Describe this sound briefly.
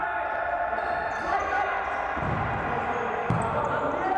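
Indoor football game on a sports-hall court: shoes squeaking on the floor, the ball being kicked, and players shouting, all echoing in the large hall.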